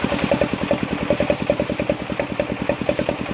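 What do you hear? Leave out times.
Engine-driven circular sawmill running steadily while a block of jackfruit wood is fed through the blade.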